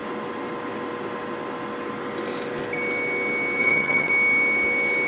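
A steady audio test tone from a tone generator sounds over a background of hiss and low hum, starting about three seconds in at around 2 kHz. Near the end it begins sliding upward in pitch as the generator is turned toward 3 kHz.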